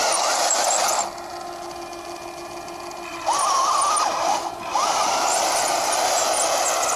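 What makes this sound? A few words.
RC tank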